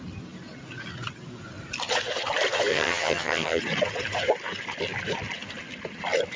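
A hand squeezing and scrubbing a sponge in a basin of foamy, muddy soapy water: wet squelching and sloshing with many short crackles, starting about one and a half seconds in.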